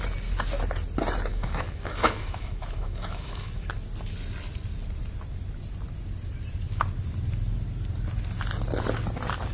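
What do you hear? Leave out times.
Goat hide being cut and pulled off a hanging carcass: irregular soft tearing and crackling as the skin separates from the flesh.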